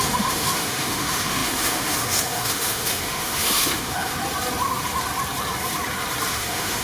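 Outdoor background noise with a few brief crackling rustles, the loudest about three and a half seconds in.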